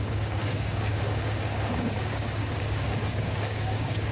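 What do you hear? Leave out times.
Plastic fidget spinners with steel ball weights whirring as they spin flat on a glass counter, a steady crackly hiss with faint ticks over a constant low hum.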